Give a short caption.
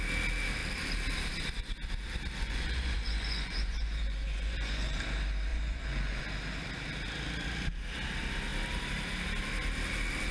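Racing kart motor running hard through a lap. Its pitch rises several times as the kart accelerates out of corners.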